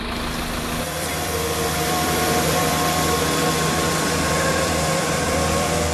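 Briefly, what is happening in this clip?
Mobile crane's engine running steadily as it hoists a prefabricated house module: a low even hum with a few held tones.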